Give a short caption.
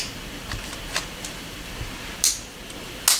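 Sharp clicks as a Eufy video doorbell is pressed onto its angled mounting wedge.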